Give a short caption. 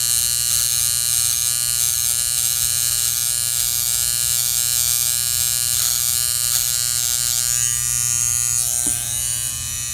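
Electric hair trimmer buzzing steadily as it edges the hairline and temple for a line-up.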